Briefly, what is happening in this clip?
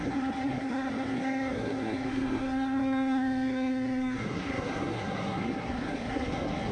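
RC racing boat's OBR engine running steadily at a high pitch under throttle.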